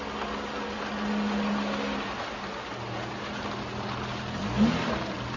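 A motor engine running steadily, with a brief rise and fall in pitch about four and a half seconds in.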